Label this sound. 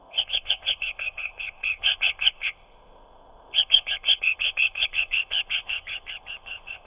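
osprey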